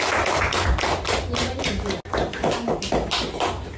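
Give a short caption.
A small group of children clapping.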